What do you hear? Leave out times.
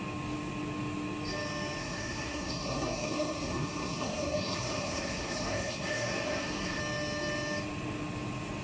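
YN1325 pneumatic three-head CNC router running a job on a wooden board, a steady mechanical hum and hiss with a constant tone.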